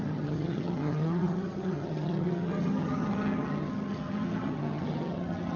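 Several race car engines revving at once as cars race around a dirt track, their pitches rising and falling and overlapping.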